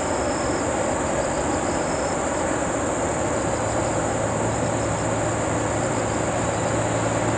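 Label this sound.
insects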